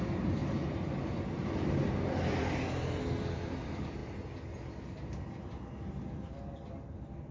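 A road vehicle passing close by and moving away, its engine and tyre noise fading steadily over several seconds, with a small swell about two and a half seconds in.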